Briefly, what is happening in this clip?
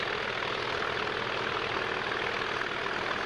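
Class 37 diesel locomotive 37216 approaching with a passenger train.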